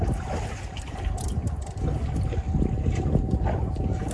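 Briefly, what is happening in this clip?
Wind buffeting the microphone on a small boat at sea, with a faint steady tone and scattered small clicks and knocks.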